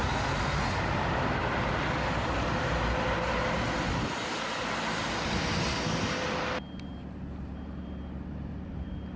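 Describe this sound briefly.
A multi-axle mobile crane driving in street traffic, a loud, even road and engine noise.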